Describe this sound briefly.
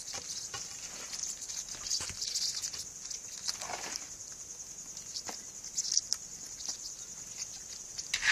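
Kittens scuffling and pawing at a beetle on a floor, in short rustling scrabbles, with a steady high-pitched insect trill behind them throughout.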